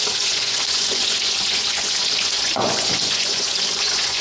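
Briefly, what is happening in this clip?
Pieces of sun-dried red tilapia deep-frying in a wok of hot oil: a steady, dense sizzle.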